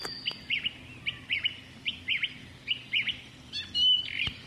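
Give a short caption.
Bird chirping: a run of short, high chirps in uneven bursts.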